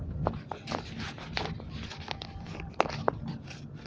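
Scattered close clicks and rustles of a hand-held phone being handled, over the steady low hum of a car interior.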